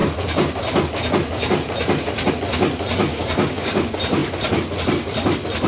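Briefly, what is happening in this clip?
Old Ruston Hornsby diesel engine running steadily.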